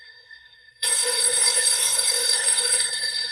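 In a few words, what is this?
telephone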